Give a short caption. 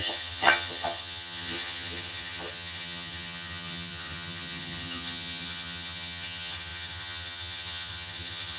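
Diced snake gourd sizzling steadily in a frying pan.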